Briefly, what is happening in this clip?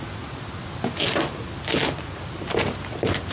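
Footsteps crunching and scuffing on gravel and rock.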